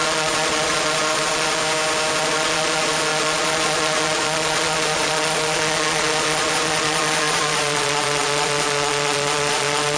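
Steady buzzing drone of a radio-controlled model Heinkel He 219's motors and propellers in flight, picked up by the small camera mounted on the airframe, holding an even pitch.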